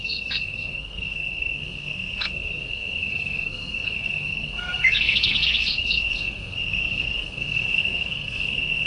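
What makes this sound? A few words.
insect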